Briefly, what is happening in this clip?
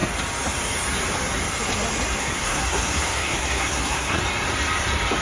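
Sierra Railway steam locomotive No. 28 rolling slowly along the track: a steady running noise with scattered clicks of wheels and running gear over the rails.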